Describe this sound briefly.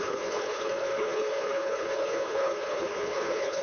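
Steam locomotive's chime whistle sounding a chord in one long held blast.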